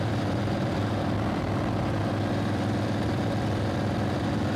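Old Harley-Davidson motorcycle engine running steadily and smoothly while cruising, at an even engine speed with no revving.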